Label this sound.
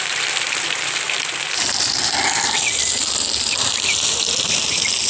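sizzling food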